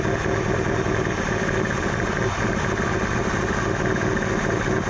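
A 1984 Ford LTD Crown Victoria's carbureted 302 V8 idles steadily at about 750 rpm, a bit loud and shaky. The owner puts this down to open holes left where the smog pump and its brackets were removed, and to a vacuum leak.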